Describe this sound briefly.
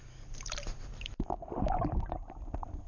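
Water splashing and gurgling as an action camera is plunged into the lake.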